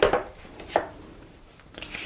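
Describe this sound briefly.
Paper pages of a large blank book being handled, turned and smoothed by hand: soft rustling and swishing, with a few sharper paper taps.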